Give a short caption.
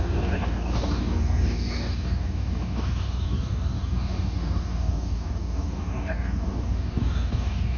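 Tractor-driven wheat thresher running steadily at constant speed, a loud low engine drone with the machine's rumble underneath.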